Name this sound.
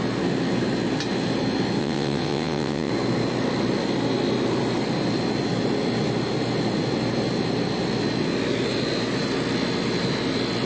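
machinery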